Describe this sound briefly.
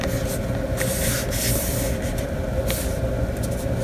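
Soft paper rustling and rubbing in short strokes as hands fold glued paper over the edges of chipboard covers and smooth it down, with a few small ticks. A steady background hum runs underneath.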